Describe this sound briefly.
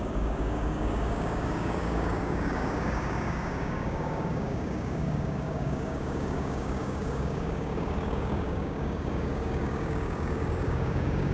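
Motor vehicle engines running and passing.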